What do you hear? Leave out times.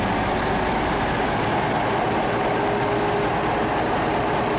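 Class 47 diesel-electric locomotive's Sulzer twelve-cylinder engine running steadily as it passes slowly at the head of a train of coaches, a loud constant drone with the rumble of the train.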